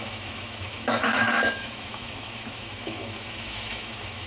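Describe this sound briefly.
Hot milk-and-water mixture sizzling and bubbling as it is poured into roasted semolina in a frying pan and stirred with a wooden spoon, the liquid stage of making suji halwa.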